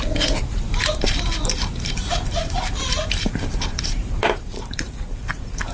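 Small clicks and scrapes of hands handling a motorcycle starter motor's brush-holder end cap, with one sharper click about four seconds in.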